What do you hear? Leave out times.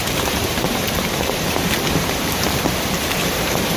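Mountain stream cascading over rocks: a steady rush of water with many small splashes and drips throughout.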